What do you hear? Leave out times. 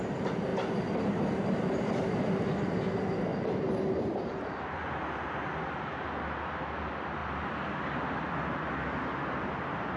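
SBB passenger coaches running past close by, the wheels clattering over rail joints and points with brief faint squeals.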